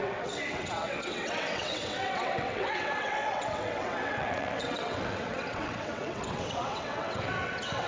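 Basketball game in an echoing gym: the ball bouncing on the court, sneakers squeaking, and players' voices calling out indistinctly.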